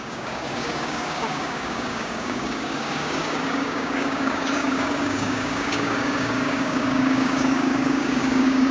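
A motor vehicle's engine hum growing steadily louder over several seconds and peaking near the end, heard from the street.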